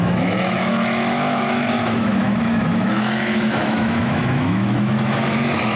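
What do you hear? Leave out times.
Lifted mud trucks' engines revving hard through a mud pit.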